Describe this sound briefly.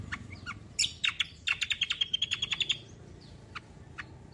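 Caged kecial kombo songbird singing in repeated bursts.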